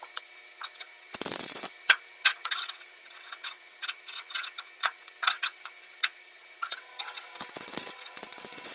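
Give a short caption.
Scattered light clicks and taps of locking pliers being set and adjusted on a sheet-metal heater channel panel.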